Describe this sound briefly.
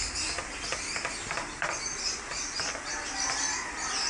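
A spoon stirring a thin batter in a plastic bowl, knocking against the bowl in scattered light clicks. Faint bird chirping runs steadily in the background.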